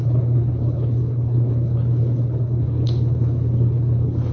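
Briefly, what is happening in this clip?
Close-up eating of broasted fried chicken: biting and chewing, with scattered short crunches. A steady low hum runs underneath.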